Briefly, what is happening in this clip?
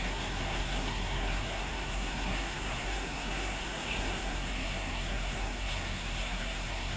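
Aquatic weed-harvester boat running steadily, its engine humming low while its paddle wheels churn the water.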